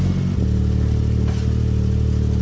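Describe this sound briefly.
Buggy car's engine running steadily while driving.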